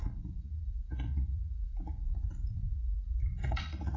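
Computer keyboard keys clicking as a short phrase is typed, in irregular groups of keystrokes, the densest about three and a half seconds in, over a low steady hum.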